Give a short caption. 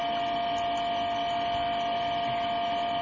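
Jacuzzi jet pump running with a steady hum made of several held tones, over the rush of water churning from the jets.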